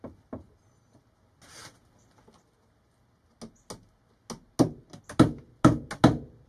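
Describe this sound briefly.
Hand work on a wooden cabinet as it is fitted and clamped with a trigger bar clamp: scattered clicks, knocks and rubbing.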